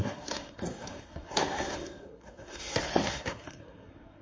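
Cardboard box and plastic packaging being pulled open and handled by hand: a few bursts of scraping and crinkling, loudest about one and a half seconds in and again around three seconds in.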